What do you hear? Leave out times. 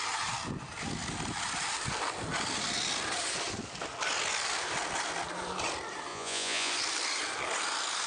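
Brushless electric RC buggies driven hard on a loose, dusty surface, their tyres scrabbling and spraying grit in a dense, continuous hiss that swells and dips as they pass.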